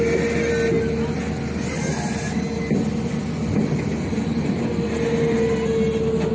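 Steady road-traffic and construction-site noise: a continuous rumble under a held mid-pitched drone that fades in and out, with a few light clanks.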